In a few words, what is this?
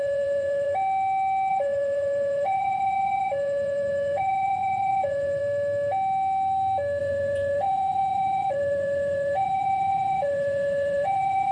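level crossing alarm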